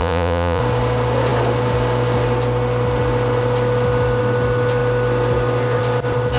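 A steady low mechanical hum with a constant higher tone above it and a few faint clicks.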